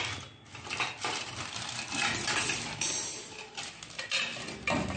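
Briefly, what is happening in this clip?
Metal oven accessories, a wire grill rack and baking tray, clinking and clanking in a string of separate knocks as they are handled.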